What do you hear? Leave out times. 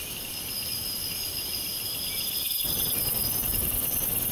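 Night insects such as crickets chirping in regular repeated short pulses over a steady high hiss.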